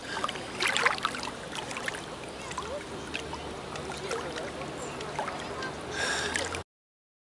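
Sea water lapping and splashing around a bather at water level, with a cluster of sharper splashes about half a second in. The sound cuts off abruptly about six and a half seconds in.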